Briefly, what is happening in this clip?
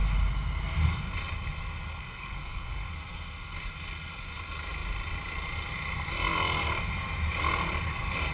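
Motorcycle running at road speed on a dirt road, its engine under heavy wind buffeting on the microphone, with a low rumble throughout.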